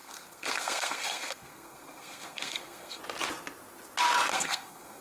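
Rummaging through things under a table: objects shuffled and knocked about, with a louder clatter about four seconds in.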